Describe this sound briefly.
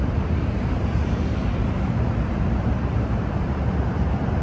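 Steady road traffic noise from a busy multi-lane city avenue below, cars and motorbikes passing continuously.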